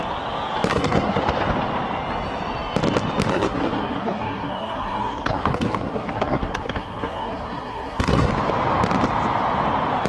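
Aerial firework shells bursting in a display: sharp bangs followed by crackling, coming in clusters about every two to three seconds over a continuous rumble.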